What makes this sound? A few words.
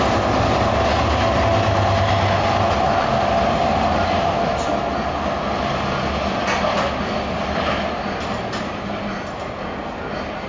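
diesel locomotive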